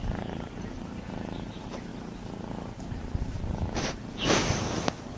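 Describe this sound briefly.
Orange tabby kitten purring steadily, close to the microphone, while being stroked.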